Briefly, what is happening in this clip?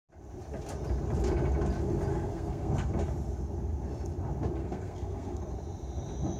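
Running noise of a Railjet passenger coach heard from inside: a steady rumble of wheels on the track, with occasional sharp clicks and a few short high-pitched squeals.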